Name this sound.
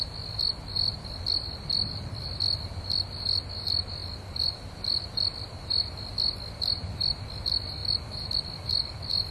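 cricket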